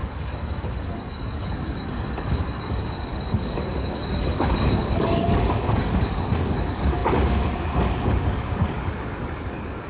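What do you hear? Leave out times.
Hiroden 5000-series Green Mover, a five-section articulated low-floor tram, rolling slowly around a tight curve.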